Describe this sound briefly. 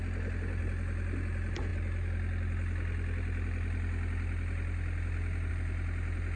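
Ford 555D backhoe's four-cylinder diesel engine idling steadily while the backhoe is worked.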